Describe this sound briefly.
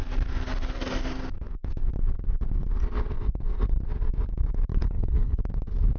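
Steady low rumble of road traffic.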